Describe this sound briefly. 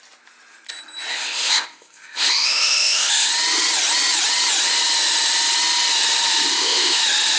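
DeWalt cordless drill with a mixing paddle churning self-leveling floor compound in a plastic bucket, a heavy load for a drill not made for mixing.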